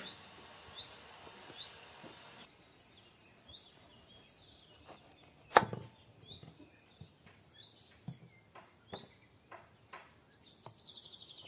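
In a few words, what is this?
knife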